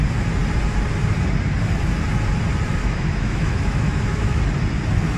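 Automatic spray-painting machine running: a steady, loud mechanical hum and hiss with a heavy low rumble.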